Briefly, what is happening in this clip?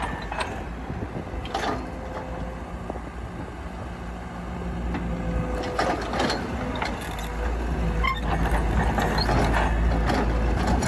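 Caterpillar E120B hydraulic excavator's diesel engine running steadily while the machine digs soil.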